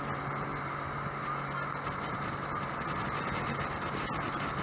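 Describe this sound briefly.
Sea-Doo boat's engine running steadily as it cruises, a constant low hum under an even rush of water and air noise, with a couple of faint knocks early on.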